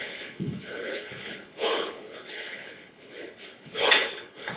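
A man breathing hard from exertion during dumbbell squat-to-overhead-press reps, with forceful exhales, the loudest about two seconds in and again about four seconds in, and a couple of soft thumps.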